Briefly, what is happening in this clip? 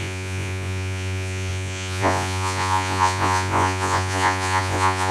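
Wooden spatula stirring and scraping thick, sticky banana halwa around a nonstick pan, in bursts of strokes with pauses between, over a steady low hum.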